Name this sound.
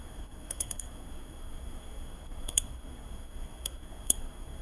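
computer mouse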